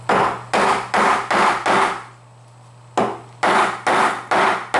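Steel wood chisel being struck to cut into wood, sharp blows in two runs of five, about two a second, with a short pause between the runs. The chisel is cleaning out an inlet cut for a workbench leg.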